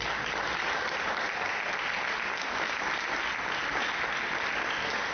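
Audience applauding: dense, steady clapping from many people that starts suddenly and holds at an even level.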